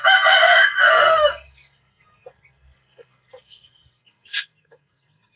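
Aseel rooster crowing once, a loud crow of under two seconds that breaks into a few segments. A short sharp click follows about four and a half seconds in.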